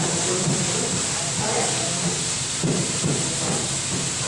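Chopped onions and red and green peppers sizzling in a stainless electric skillet with a steady hiss as they are stirred with a spatula, with a couple of short scrapes of the spatula against the pan a little past halfway.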